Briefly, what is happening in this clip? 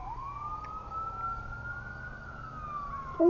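Siberian husky howling along with a siren. A faint siren wails up and down in slow sweeps throughout, and the husky gives two long, steady howls.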